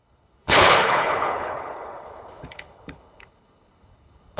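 Two gunshots from a Chiappa M6 X-Caliber survival gun, one just under a second in and one near the end, each sharp and loud with a long echo dying away. A few faint clicks fall between the shots.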